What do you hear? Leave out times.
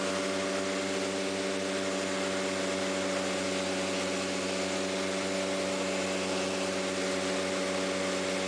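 Turboprop engines and propellers of a de Havilland DHC-6 Twin Otter, heard inside the cabin, running with a steady blend of several tones on final approach.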